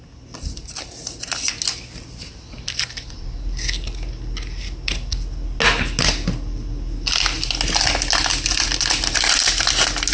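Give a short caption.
A foil trading-card pack wrapper being torn open and crinkled by hand.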